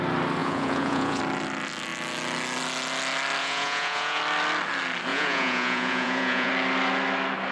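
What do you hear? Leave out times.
Several racing car engines at full throttle on a circuit, overlapping as the cars follow one another. Their pitch rises steadily over long pulls and drops at a gearchange.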